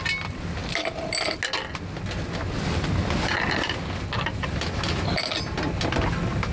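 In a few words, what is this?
sizzling pan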